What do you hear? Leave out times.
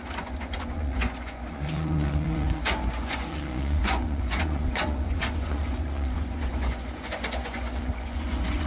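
Excavator's diesel engine running steadily with a hydraulic hum as the bucket digs wet, muddy soil for a drainage trench, with scattered knocks and scrapes from the bucket.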